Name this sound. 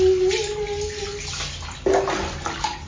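cat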